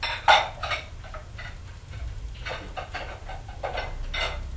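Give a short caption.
A few short, sharp clatters of hard objects.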